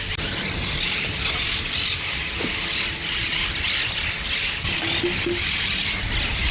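Birds calling and chattering without pause over a steady low rumbling noise, with a few short low calls a little past the middle.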